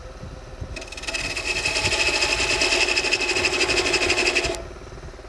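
A gouge cutting a curve into an ash blank spinning on a Robust Tradesman wood lathe: a steady, rapid, chattering hiss that starts about a second in and stops shortly before the end, over the low hum of the running lathe.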